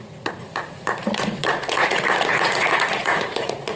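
Applause from a small audience: a few separate claps at first, building to steady clapping about a second in, then dying away near the end.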